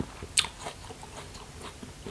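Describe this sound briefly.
Close-miked chewing of crisp rose apple (wax apple): irregular wet crunches and mouth clicks.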